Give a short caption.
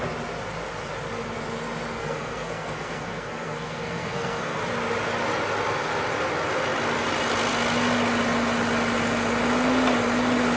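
Caterpillar tracked hydraulic excavator's diesel engine running under load with a steady hum that swells and eases as it works the soil.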